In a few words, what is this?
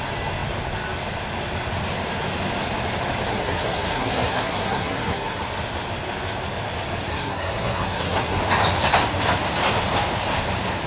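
freight train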